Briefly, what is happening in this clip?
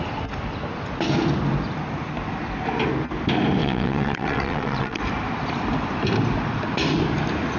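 Stunt scooter wheels rolling over concrete and a steel quarter-pipe ramp, with sharp clacks scattered throughout as the scooter lands and hits the ground.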